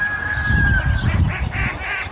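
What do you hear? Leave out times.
Domestic ducks calling and quacking from a pond.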